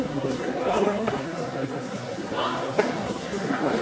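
Indistinct chatter of several people, echoing in a large sports hall, with one short knock about three seconds in.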